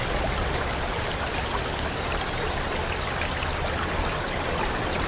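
Water running steadily into a stone bath pool, a continuous trickle with faint scattered drips.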